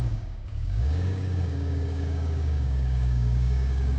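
Engine of an off-road 4x4 under load, crawling up a steep muddy climb. The revs sag briefly about half a second in, then pick back up and hold steady.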